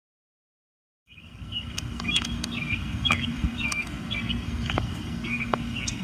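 Dead silence for over a second, then outdoor ambience: a bird chirping over and over above a low rumble and a steady hum, with a few sharp clicks.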